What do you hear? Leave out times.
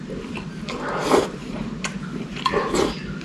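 A person eating noodle soup with chopsticks, slurping and chewing mouthfuls of flat noodle pieces in tomato broth.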